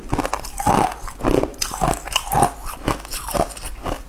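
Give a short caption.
Close-miked biting and chewing of sugar-crusted blue crystal candy cubes.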